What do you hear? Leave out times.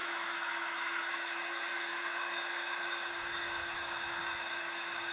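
Worm-drive circular saw with a diamond blade running and cutting concrete steadily, a loud high-pitched whine, over the steady hum of a shop vacuum pulling the dust through a shroud on the saw.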